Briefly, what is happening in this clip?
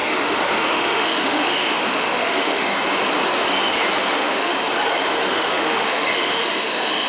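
R142 subway train pulling out of the station, its wheels running on the rails with a steady rumble.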